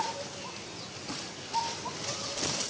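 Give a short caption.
Dry fallen leaves rustling and crackling as macaques shift and crawl about on them.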